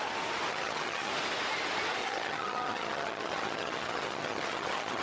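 Staged flood on a studio-tour special-effects set: a torrent of water pouring and splashing into a mock subway station, a loud steady rush.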